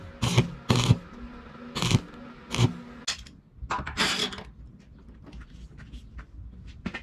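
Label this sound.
arc welder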